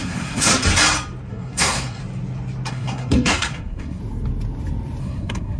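A used top-load washing machine being handled: a few sharp knocks and clacks of its lid and tub over the first four seconds, over a steady low hum. After that only a low rumble is left.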